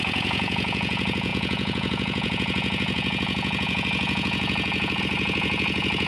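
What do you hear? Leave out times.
Single-cylinder diesel engine on a generator set, hand-cranked.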